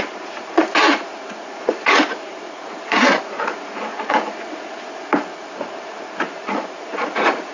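Long kitchen knife slicing kielbasa into pieces, the blade knocking on the cutting board with each cut: about a dozen irregular taps.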